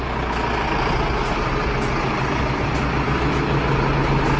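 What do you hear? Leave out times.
Lovol 1104 tractor's diesel engine running steadily while the tractor drives slowly.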